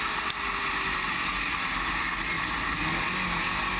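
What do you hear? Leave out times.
Dirt late model race car's V8 engine heard from inside the cockpit at racing speed, its revs rising and falling repeatedly as it laps the oval, over a loud steady rushing noise.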